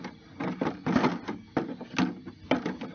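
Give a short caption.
Plastic body shell of a Traxxas X-Maxx RC truck knocking and rattling against the chassis as it is handled and fitted on.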